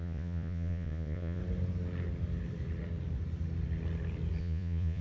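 Small aircraft tow tug's engine running steadily as it pulls a parked P-51 Mustang down the taxiway: a low rumble with a hum that drops slightly in pitch over the first few seconds.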